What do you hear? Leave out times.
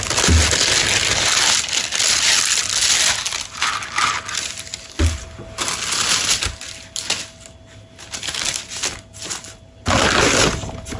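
Paper and thin plastic takeout bags rustling and crinkling in bursts as the food is unpacked.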